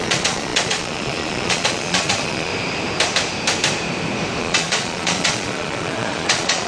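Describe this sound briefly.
A Shinkansen train moving along the platform with a steady rumble.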